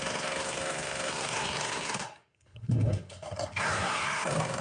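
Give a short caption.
Cordless impact wrench hammering as it drives screws into nylon wall plugs to fix a metal shelf rail to the wall. Two long runs.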